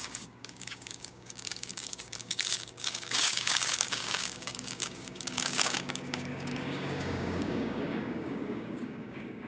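Plastic trading-card pack wrapper crinkling and tearing as a pack is ripped open, loudest around the middle, then easing into a softer rustle near the end.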